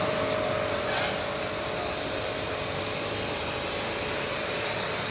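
Pressure washer running and spraying foam through a foam-can attachment: a steady hiss of spray over a constant motor whine, which eases a little about one and a half seconds in.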